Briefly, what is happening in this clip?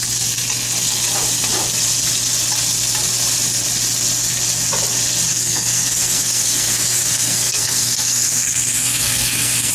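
Pork chops sizzling as they fry in a stainless steel skillet.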